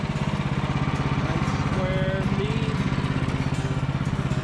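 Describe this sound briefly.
Small single-cylinder gas engine of a Woodland Mills HM126 portable bandsaw mill running steadily with an even, rapid chug, with no change in speed or load.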